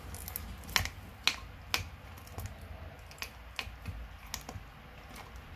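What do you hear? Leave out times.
A tegu crunching a giant African land snail's shell in its jaws.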